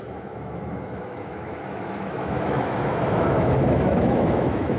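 A vehicle passing by: a broad engine-and-road noise that swells gradually to a peak about four seconds in, then begins to fade.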